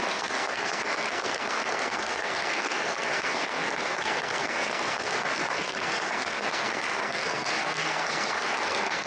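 An audience applauding: a steady, dense clapping of many hands.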